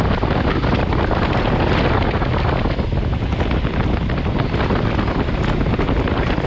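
Steady wind rush buffeting the microphone of a camera moving along with motorcycles at road speed, with the low sound of the motorcycle running underneath.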